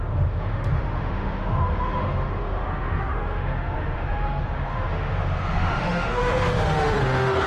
Silverstone Circuit, Towcester, UK - british motorcycle grand prix 2022 ... moto grandprix ... ...
british motorcycle grand prix 2022 ... moto grand prix free practice two ... inside maggotts ... dpa 4060s clipped to bag to zoom h5 ...